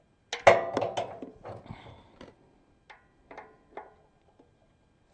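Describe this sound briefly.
A metal wrench clicking and clanking on the tight float-bowl drain bolt of a Champion 3500 generator's carburetor as it is worked loose.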